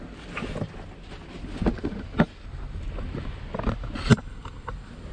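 Stream water running out from under a rock lip inside a small cave, with irregular knocks and scuffs over it. The two loudest knocks come about two and four seconds in.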